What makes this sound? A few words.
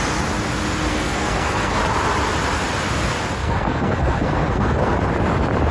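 waterfall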